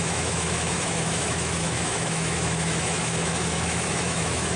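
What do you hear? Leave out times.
Rice harvester's engine running steadily at a constant low pitch, with an even mechanical noise over it.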